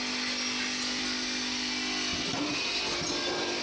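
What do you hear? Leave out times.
Rotary veneer peeling line running.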